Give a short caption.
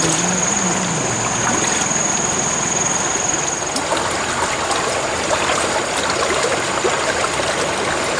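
Shallow water trickling steadily over stones in a small stream.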